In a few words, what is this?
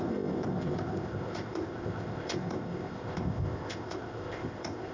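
hammer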